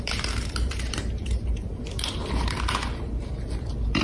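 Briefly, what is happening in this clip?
Cats crunching dry kibble from a bowl: bursts of crisp crunching.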